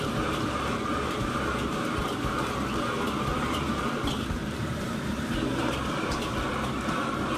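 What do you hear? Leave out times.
Shrimp deep-frying in a wok of hot oil, bubbling and sizzling over the steady roar of a high-powered wok burner.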